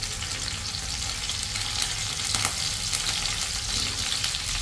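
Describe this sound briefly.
Canned sardines in oil frying in a wok of hot oil with browned garlic, a steady sizzle with fine crackling. A few light clicks come from a metal spoon scraping the tin and tapping the wok.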